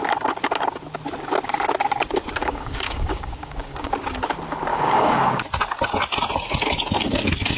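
A screwdriver driving screws into the plastic housing of an electric pressure washer to fit a cord-holder bracket: a run of irregular light clicks and taps, with a longer scraping stretch a little past the middle.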